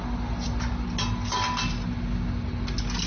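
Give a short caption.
Metal tongs clinking against a stainless steel steamer pot and its basket as lobsters are set in: a few scattered clinks.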